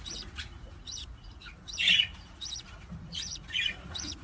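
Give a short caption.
Budgerigars chirping.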